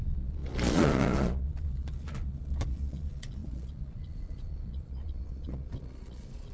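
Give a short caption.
A car's steady low rumble of engine and tyres on a wet road, heard from inside the cabin.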